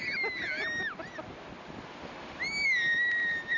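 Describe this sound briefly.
Children shrieking in several high-pitched squeals as the surf washes around their feet, over the steady rush of breaking waves.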